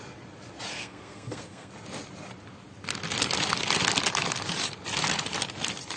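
Clear plastic sheeting crinkling and rustling as it is handled, starting about three seconds in as a dense crackle.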